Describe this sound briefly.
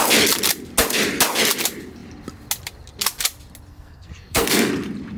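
Shotguns fired at a passing group of doves.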